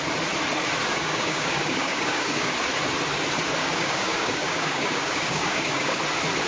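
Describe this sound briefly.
Shallow rocky stream running over stones, a steady wash of water noise.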